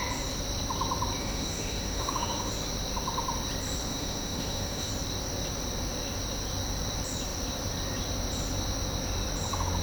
Zhonggua Rd., Puli Township - Bird calls
Bird calls, Early morning
Zoom H2n MS+XY
Puli Township, Nantou County, Taiwan, June 2015